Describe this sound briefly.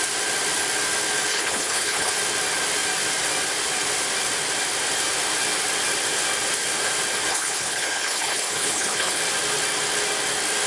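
Asphalt plant machinery, the rotary drum dryer among it, running as a loud, steady mechanical din with constant whining tones.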